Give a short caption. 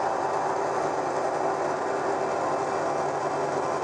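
Drill press running steadily as its bit cuts into a metal block, throwing off curly chips.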